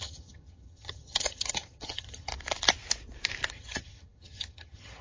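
Foil trading-card pack crinkling in the hands as it is torn open along its sealed top edge, a string of short, irregular crackles.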